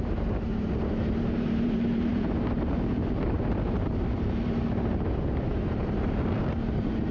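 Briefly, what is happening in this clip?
ATV engine running steadily while riding.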